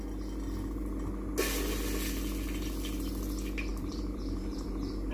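Cooking oil pouring in a thin stream into the bottom of an empty stainless steel pressure cooker, a faint liquid trickle that grows a little louder about a second in, over a steady low hum.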